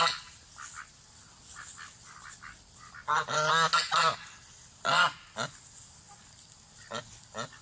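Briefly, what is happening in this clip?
Domestic Chinese geese honking in repeated bouts of several quick calls.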